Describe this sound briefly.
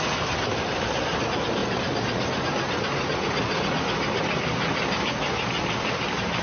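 Several O gauge three-rail model trains running together: a steady whir and rumble of their electric motors and wheels rolling over the track.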